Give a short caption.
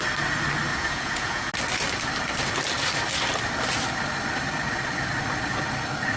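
Kitchen handling sounds.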